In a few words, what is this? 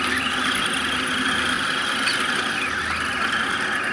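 RC truck motor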